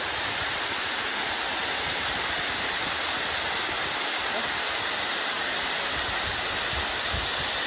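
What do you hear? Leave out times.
Diyaluma Falls' cascade pouring over rock into its pool, a steady rushing of water.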